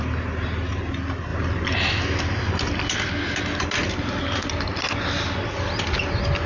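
Metal padlock and key ring clinking against the hasp of a wire-mesh pigeon-loft door as it is locked: a run of sharp metallic clicks starting about two seconds in, with a few louder snaps in the middle.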